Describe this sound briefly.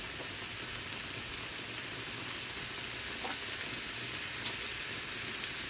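Ground beef and Italian sausage sizzling steadily in a skillet.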